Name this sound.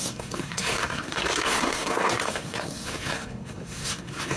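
paper pages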